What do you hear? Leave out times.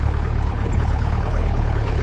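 Mahindra jeep's engine running steadily at low revs as the jeep crawls up a rocky dirt track.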